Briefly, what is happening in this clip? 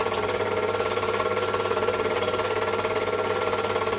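Super 8 film projector running: a steady mechanical whir with a constant hum.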